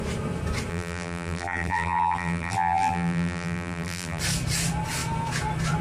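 A rooster crowing once about one and a half seconds in, a single cock-a-doodle-doo of about a second and a half, over a steady low hum.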